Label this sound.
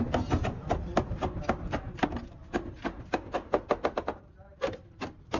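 hammer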